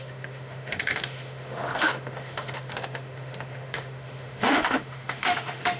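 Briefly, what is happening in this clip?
Irregular clicks, taps and light clatters of small hard objects being handled, coming in scattered bunches, over a steady low hum.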